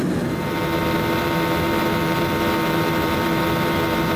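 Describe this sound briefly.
Cabin noise inside a Yakovlev Yak-42D in flight: a steady rush of air and engine noise from its three rear-mounted Lotarev D-36 turbofans.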